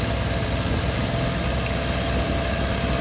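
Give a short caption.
Ford farm tractor engine running steadily under load as it hauls a heavy cassava trailer up a slope.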